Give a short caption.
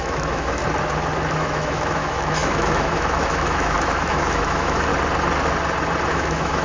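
Torpedo TD 55 tractor's air-cooled diesel engine running steadily as it drives through wet snow.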